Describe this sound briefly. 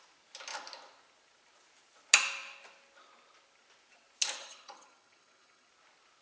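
Scattered metal clicks and clacks of locking pliers being adjusted, clamped onto and worked against a hex bit jammed in a hole-saw arbor's cam lock.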